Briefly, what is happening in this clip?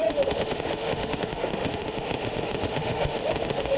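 Airsoft electric guns firing on full auto.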